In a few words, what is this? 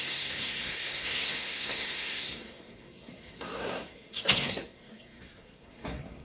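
water faucet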